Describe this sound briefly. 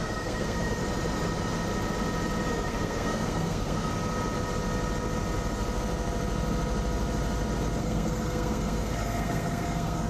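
Helicopter turbine and rotor heard from inside the cabin in flight.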